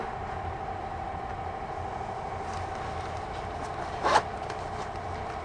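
Kintetsu 1000 series electric train standing at the platform with its doors open, its onboard equipment giving a steady mid-pitched hum. A single short, sharp sound stands out about four seconds in.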